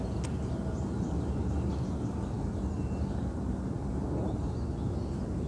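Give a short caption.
Outdoor ambience: a steady low rumble.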